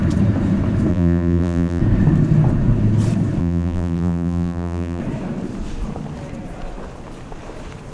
Underground from Goodge Street to Euston Stations
Travelling from Goodge Street (Tottenham Court Road) to Euston Station.